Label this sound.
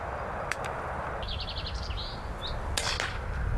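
air rifle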